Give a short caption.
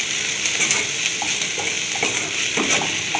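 Spatula stirring and scraping a drumstick-leaf stir-fry around a steel pan.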